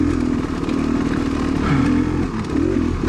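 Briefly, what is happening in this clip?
2019 Beta 300RR Race Edition's two-stroke engine being ridden on trail, the throttle opening and closing constantly, with brief throttle-offs a few times.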